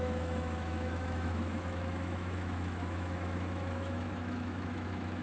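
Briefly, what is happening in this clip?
Komatsu PC210 crawler excavator's diesel engine and hydraulics working steadily, with a low hum and a whining note.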